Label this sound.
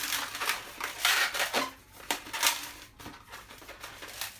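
balloon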